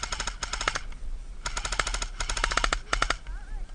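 Airsoft rifle firing full-auto bursts: a rapid rattle of shots through about the first second, then three more bursts close together, the last one short.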